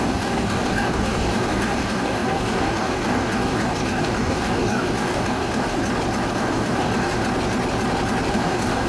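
SEMT Pielstick PC4 18-cylinder diesel engine running steadily, a loud, even drone with a fast firing pulse and no change in speed.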